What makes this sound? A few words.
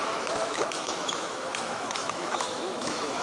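table tennis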